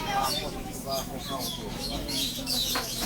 Via Federigi 55047 Querceta (LU) - Italy - A walk at the fair. Fiera di S.Giuseppe, Querceta. Birds sellers.
A walk through the fair. The birds sellers. A north african woman on the phone.
19 March 2018, 11:30